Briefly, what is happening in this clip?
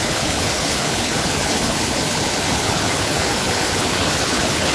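Steady rush of a waterfall pouring into a rocky plunge pool, with the stream below running over the rocks.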